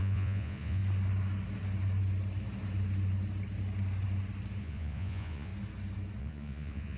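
DHC-6 Twin Otter seaplane's twin turboprop engines droning with a steady low hum, fading as the aircraft flies away after take-off. A faint wash of surf runs beneath.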